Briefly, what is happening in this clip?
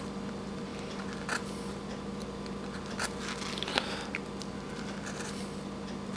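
A V-tool cutting into a small wood carving.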